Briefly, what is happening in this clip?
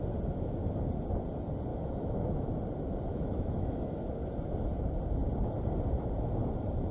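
Wind buffeting the microphone over ocean swell washing and breaking against the rock ledge: a steady, low rush with no let-up.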